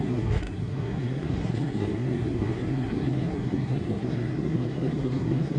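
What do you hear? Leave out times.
Boeing 757 cabin during the takeoff roll: the twin jet engines at takeoff power make a steady low rumble.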